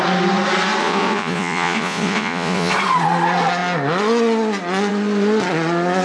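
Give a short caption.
Rally cars driven flat out on a stage, one after another: engines revving hard and climbing through the gears, each rise cut short by a shift.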